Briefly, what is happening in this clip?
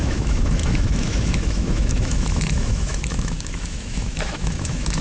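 Wind noise on the camera's microphone and the low rumble of a mountain bike's tyres on a dirt singletrack.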